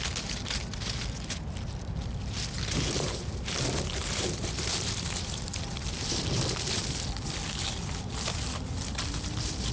Washington Park, South Doctor Martin Luther King Junior Drive, Chicago, IL, USA - Summer Walk 1
Recorded with Zoom H2. Interactive walk through Washington Pk. Exploring the textures and rhythm of twigs bark and leaves.